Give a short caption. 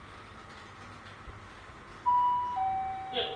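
A Fujitec XJ-series rope elevator car travelling with a faint steady hum.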